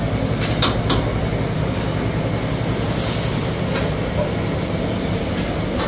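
Steady low mechanical hum of kitchen equipment, with two sharp metal clinks of steel utensils about half a second in.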